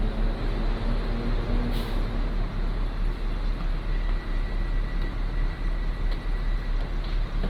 Taiwan High Speed Rail station, Taichung City - In the bus station
In the bus station
28 April 2015, 15:45